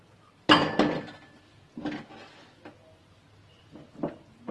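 A metal ladle knocking and scraping against a large aluminium soup pot as soup is ladled out: one sharp knock with a brief ring under a second in, then several softer clunks.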